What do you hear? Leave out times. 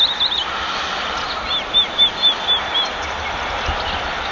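Swallows twittering.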